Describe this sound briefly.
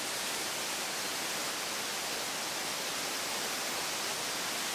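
Waterfall with a drop of over 20 m, falling down a rock cliff.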